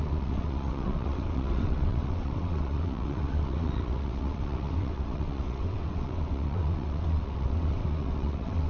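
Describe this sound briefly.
Heavy demolition excavator running as a steady low rumble, heard through window glass, with no distinct crunches or impacts standing out.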